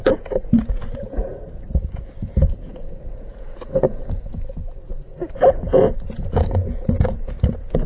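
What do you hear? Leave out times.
Underwater sound through a camera housing.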